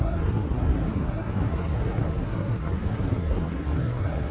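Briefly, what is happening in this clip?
A car driving on a gravel road, heard from a camera mounted on the outside of the car: steady, low wind rumble on the microphone mixed with tyre noise on gravel.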